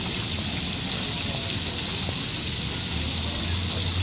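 Steady rush of running water, with a low rumble that swells a little near the end.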